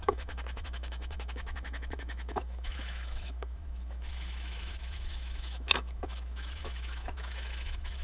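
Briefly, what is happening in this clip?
Hand-sanding the freshly routed edges of laminated wooden canoe stems with a sanding pad: repeated rubbing strokes, with a few sharp knocks as the pieces are handled on the router table, over a steady low hum.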